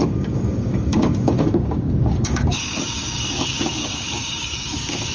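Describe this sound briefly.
A small wrench clicking on the adjusting nut and linkage of a truck's air-suspension leveling valve.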